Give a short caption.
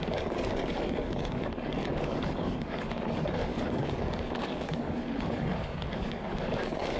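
Mountain bike clattering and rattling over a rocky off-road trail, tyres crunching on stones, with a few sharp knocks as it hits rocks.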